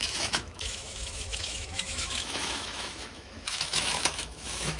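Clear plastic packing wrap crinkling and tearing as it is pulled off a bicycle frame by hand, in faint irregular crackles.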